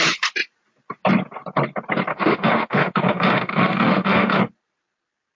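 A stick blender running stops within the first half second. It is followed by a quick run of knocks and scrapes, several a second, as the blender head is worked around the inside of a plastic jug, ending about three-quarters of the way through.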